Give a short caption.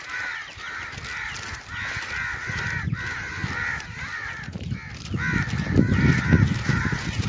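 A chorus of birds calling continuously, a dense run of harsh caw-like calls.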